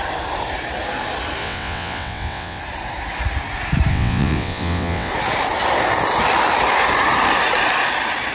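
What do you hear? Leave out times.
Arrma Typhon 6S electric RC buggies running on a dirt track: a steady whir of brushless motors and drivetrains with tyres on dirt.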